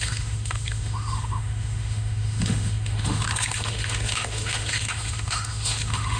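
Water splashing and sloshing as hands rub and turn cut cucumber pieces in a steel basin of water, with irregular splashes over a steady low hum.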